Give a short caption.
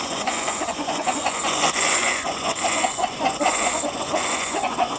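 A flock of hens and roosters clucking continuously at close range.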